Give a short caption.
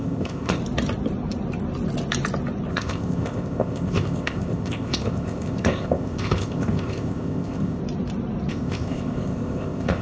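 Close, wet mouth sounds of someone eating ripe mango slices fast.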